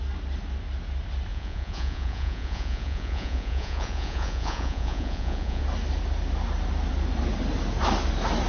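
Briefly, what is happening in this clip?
Sri Lanka Railways Class M2 (EMD G12) diesel-electric locomotive running light engine, its diesel throbbing low and steady and growing louder as it approaches.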